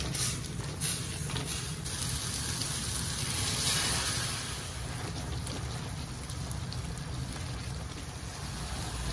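Pasta simmering in tomato sauce in an aluminium frying pan on a gas hob, with a ladle of hot water poured in about three and a half seconds in, making a louder hiss.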